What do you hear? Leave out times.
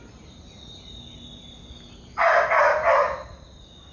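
Knocking on a wooden panelled door.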